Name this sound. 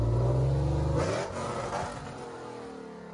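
truck engine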